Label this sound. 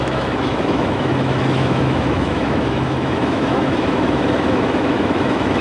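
engine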